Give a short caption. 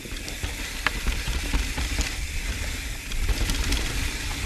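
Mountain bike descending dry dirt singletrack.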